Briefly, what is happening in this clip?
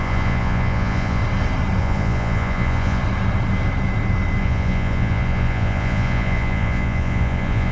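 Case IH 7230 Axial-Flow combine harvesting soybeans, its diesel engine and threshing machinery running steadily under load: a constant low drone with a thin, steady high whine through it.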